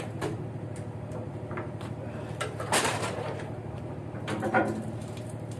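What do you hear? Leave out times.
A boat's engine runs steadily with a low pulsing hum. Over it come scattered knocks and clatters of fishing gear being handled on the deck during a strike.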